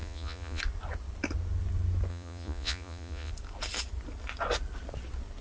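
Close-miked chewing of soft cream cake: irregular wet, sticky mouth sounds and smacks as forkfuls are bitten and chewed, over a steady low hum.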